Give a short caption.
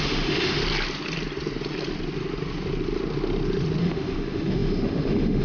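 Steady rumble of a mountain bike being ridden: tyre and wind noise through a handlebar-mounted camera.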